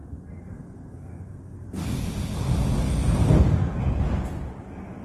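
Subway car's compressed-air system letting out a sudden loud hiss about two seconds in, swelling and then dying away over about two and a half seconds with a short extra puff at the end, over the car's steady low rumble.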